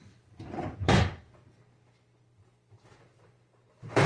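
Two loud knocks about three seconds apart, like a kitchen cupboard door banging shut; the first comes after a brief rustle.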